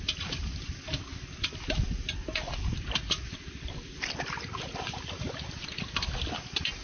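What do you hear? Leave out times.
Bare feet wading and splashing through shallow muddy ditch water, with an aluminium pot being moved through it, and scattered short sharp clicks throughout.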